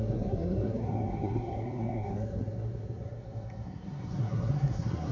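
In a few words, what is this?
level crossing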